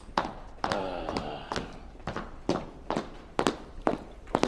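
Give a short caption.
A man's footsteps walking across a hard floor, a steady run of short footfalls.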